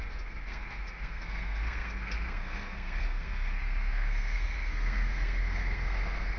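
Dump truck's diesel engine running steadily under way, heard from inside the cab with a deep rumble, growing a little louder about three and a half seconds in.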